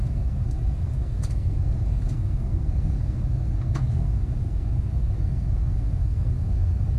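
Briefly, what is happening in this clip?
Steady low rumble inside an Airbus A380 cockpit as the airliner rolls along the runway after landing, with a few faint clicks.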